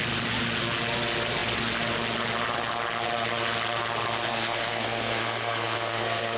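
Sikorsky S-76 helicopter lifting off and climbing close by: its rotor and twin turbine engines run loud and steady at takeoff power, with the rush of rotor wash.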